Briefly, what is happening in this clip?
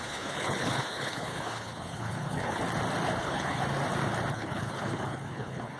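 Steady hiss of rain falling on the water, with a boat motor running underneath as a low, even hum.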